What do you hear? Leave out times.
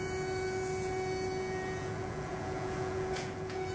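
CNC router running steadily while machining timber rails, its spindles giving a constant whine over a machining noise.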